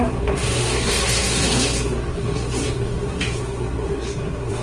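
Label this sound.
water tap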